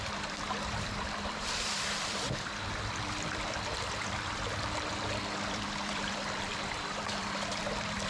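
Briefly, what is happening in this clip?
Shallow woodland stream running over rocks: a steady trickling rush of water.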